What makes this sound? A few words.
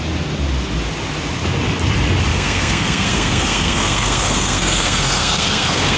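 passing car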